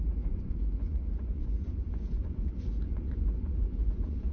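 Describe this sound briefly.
Cabin noise of a Boeing 737-800 on its landing rollout: a steady low rumble from the wheels and airframe rolling over the runway, with spoilers still deployed.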